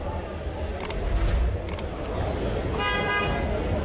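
A car horn gives one short honk about three seconds in, over a steady low outdoor rumble, with a few sharp clicks earlier.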